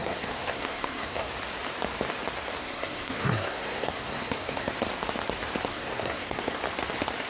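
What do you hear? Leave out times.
Steady rain, with many single drops ticking close by.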